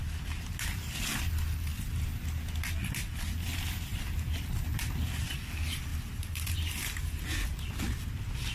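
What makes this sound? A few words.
plant stems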